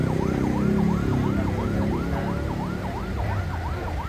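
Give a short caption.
Ambulance siren sounding a fast yelp.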